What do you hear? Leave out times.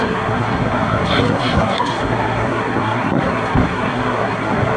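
A motor running steadily, a low even hum, over outdoor noise, with a few faint clicks and knocks.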